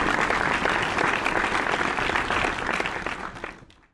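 Crowd applause: a dense, even patter of many hands clapping that fades out and stops shortly before the end.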